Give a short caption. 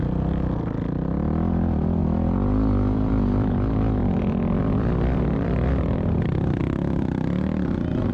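Yamaha YZ400F four-stroke single-cylinder engine of a three-wheeler conversion being ridden hard, its pitch repeatedly climbing and falling away as it revs up and eases off.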